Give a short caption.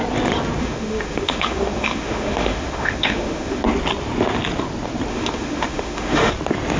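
Close chewing and biting as a man eats chicken and boiled quail eggs by hand.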